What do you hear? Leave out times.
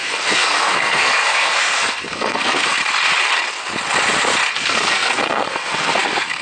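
Skis scraping and hissing over hard-packed snow during a downhill run, the noise swelling and fading with the turns.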